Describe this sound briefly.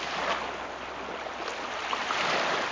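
Small waves breaking and washing up on a sandy beach.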